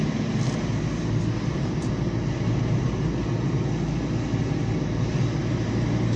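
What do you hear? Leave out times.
Car driving slowly, heard from inside the cabin: a steady low engine and road hum.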